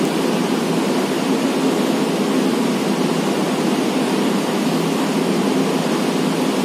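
A steady, even rushing noise with no distinct events and no change in level.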